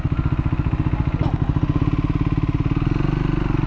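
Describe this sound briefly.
Triumph Scrambler 400 X's single-cylinder engine running steadily while riding.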